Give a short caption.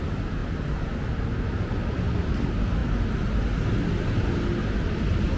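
Steady road traffic: vehicle engines running and passing in a continuous low rumble.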